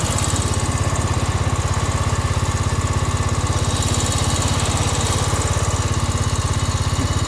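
An engine running steadily at an even idle, with a fast, regular pulse.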